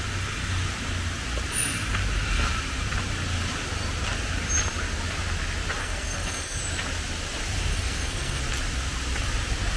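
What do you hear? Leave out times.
Steady outdoor traffic rumble from cars on a nearby town street, mostly low and even throughout, with a few brief, faint high-pitched chirps.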